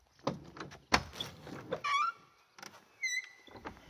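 Old wooden church door being opened by its iron ring handle: a sharp clunk about a second in, then the hinges give a short rising creak and a brief high squeak as it swings open.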